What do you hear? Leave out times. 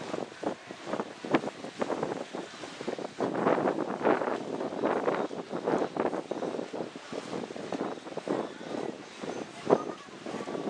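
Water splashing and lapping against rocks at the water's edge.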